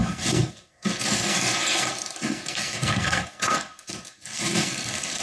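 Plastic shopping bags and grocery packaging rustling and crinkling as items are rummaged for and pulled out, in fits and starts with a few brief gaps.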